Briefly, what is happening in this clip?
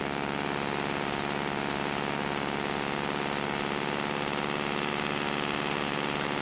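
A Stearman biplane's radial engine and propeller drone steadily at a constant pitch in level flight, with the rush of wind over the wing-mounted camera.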